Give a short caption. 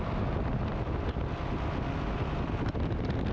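Tandem paramotor's engine and propeller running steadily in flight, mixed with heavy wind rush on the camera microphone.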